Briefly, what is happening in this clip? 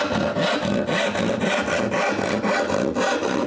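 Freshly sharpened Spear and Jackson crosscut hand saw cutting through a laminated sheoak hardwood board in continuous, even strokes. It cuts quickly and easily without binding.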